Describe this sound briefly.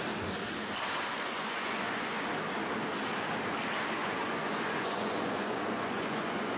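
Steady noisy ambience of an ice hockey game in play in an indoor rink, with skate blades scraping and hissing on the ice.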